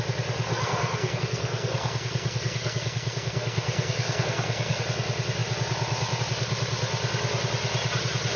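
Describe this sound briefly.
ATV engine idling close by, a steady low, rapidly pulsing running sound that holds even throughout.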